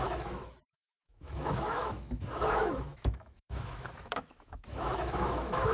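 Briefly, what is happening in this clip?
Wooden drawers of a printer's type cabinet sliding out and in, wood scraping on wood, with the small objects in their compartments rattling and clicking. It comes as several separate scrapes, each cut off abruptly.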